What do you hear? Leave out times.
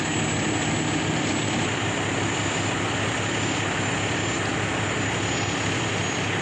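A fire engine's engine running, a steady loud drone with a low hum underneath.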